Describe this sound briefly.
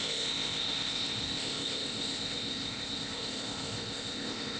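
TIG (argon) welding arc running on a metal pipe joint as a tack weld is laid.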